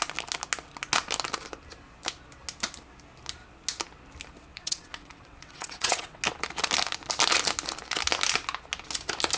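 Crinkling of a metallized anti-static plastic bag being handled and opened by hand. The crackles come irregularly, sparse at first and much busier from about six seconds in.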